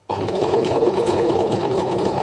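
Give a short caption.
Domestic Millepunti sewing machine stitching piping onto heavy upholstery fabric, running steadily.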